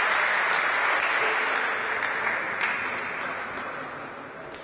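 Spectators applauding after a point in a table tennis match, steady at first and then dying away over the last two seconds or so.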